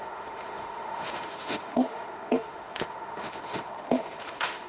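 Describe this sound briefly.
Red-handled hatchet chopping into barked logs.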